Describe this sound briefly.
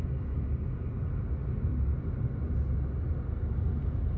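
Steady low road and engine rumble heard from inside a moving car.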